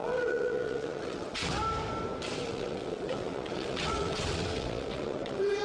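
Kendo fighters shouting kiai, several long held cries, over sharp knocks of bamboo shinai strikes and foot stamps.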